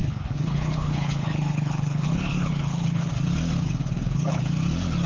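Hero Splendor motorcycle's single-cylinder engine held at high revs under heavy load as the bike is ridden up concrete steps, its note wavering slightly.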